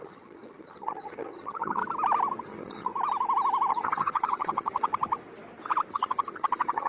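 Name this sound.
animal calls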